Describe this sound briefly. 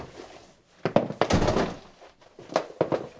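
Knocks and thuds of people coming in at a front door: the door closing, footsteps and things being put down.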